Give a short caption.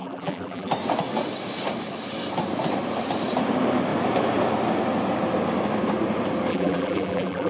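An HST (InterCity 125) pulls out of the station. Its coaches' wheels rumble and clack over the rail joints.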